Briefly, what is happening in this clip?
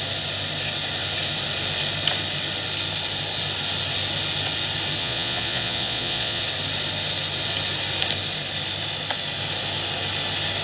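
Steady hissing background noise with a low hum underneath, unbroken throughout. A few sharp clicks of metal knitting needles knocking together stand out at irregular moments as stitches are worked.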